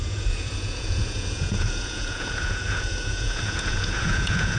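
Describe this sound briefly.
Electric longboard rolling on asphalt.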